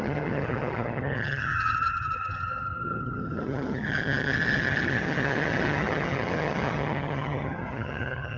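1977 Ford F100 pickup's engine running hard under a steady low rumble, its tyres squealing as they skid on the smooth concrete floor. There are two long squeals, the first starting about a second in and the second about three and a half seconds in.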